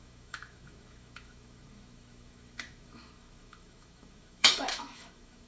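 Small plastic Lego bricks being worked apart by hand: a few faint clicks, then, about four and a half seconds in, a loud snap and short clatter as the stuck pieces come free.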